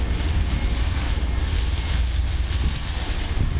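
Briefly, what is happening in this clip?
Wind buffeting the microphone with a steady low rumble, over the distant running of an approaching SM42 diesel-electric locomotive hauling a freight train.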